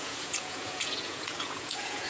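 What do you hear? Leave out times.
Crisp clicks and crunches of a mouthful of raw guava being chewed, about six sharp clicks at uneven intervals over a quiet hiss.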